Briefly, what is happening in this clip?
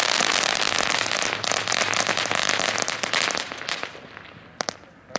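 Pyrotrade Vulkan 100 crackling fountain firework burning.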